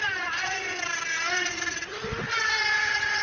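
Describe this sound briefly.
Dremel rotary tool with a stone bit grinding an epoxy resin knife handle and its steel tang: a high, steady motor whine whose pitch sags and recovers a few times as it loads.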